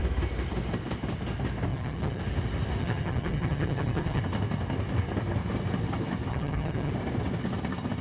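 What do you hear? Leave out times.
A train passing close by.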